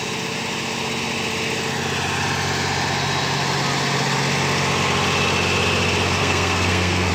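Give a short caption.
Diesel engine of a PBR-400 ballast regulator running steadily as the track machine travels along the rails.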